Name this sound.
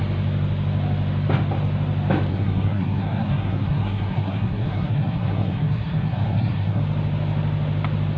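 motor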